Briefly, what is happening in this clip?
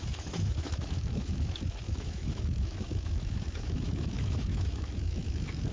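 Mountain bike riding over a rough dirt track: tyre and frame noise under a heavy rumble of wind on the handlebar camera's microphone.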